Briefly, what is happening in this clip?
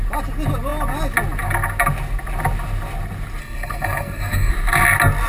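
Sailboat under way: steady rush of water and wind on deck, broken by a few sharp clicks and knocks.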